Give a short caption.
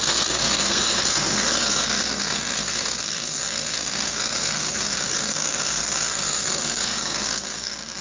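Homemade pulsed flyback driver running: a small high-speed motor spins a toothed gear that brushes against the ballast leads, sparking as it chops the current, while the flyback transformer's output arcs.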